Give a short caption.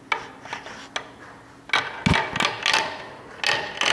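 A marble rolling and clattering down a plastic marble run.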